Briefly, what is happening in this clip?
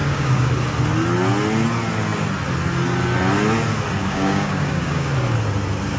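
Snowmobile's two-stroke engine running under way along a trail, its pitch climbing and dropping again and again as the throttle is opened and eased off.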